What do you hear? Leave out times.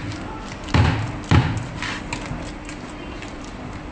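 Metal fork mashing banana in a plastic tub.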